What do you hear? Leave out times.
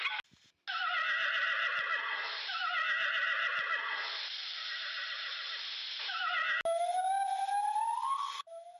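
Horses whinnying.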